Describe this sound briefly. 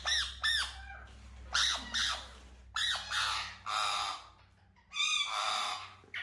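A parrot giving a string of loud, harsh squawks in short bursts, about a dozen over the stretch, while it is restrained for a vaccination injection.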